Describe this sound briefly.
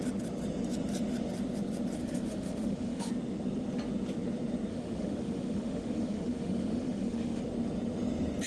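Small plastic clicks and taps as the parts of a computer mouse shell are handled.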